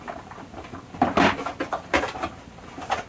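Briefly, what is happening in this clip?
Scattered light clicks and knocks as the Xbox One's sheet-metal shield plate is handled and lifted off the console.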